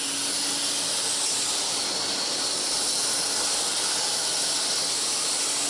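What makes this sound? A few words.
vacuum cleaner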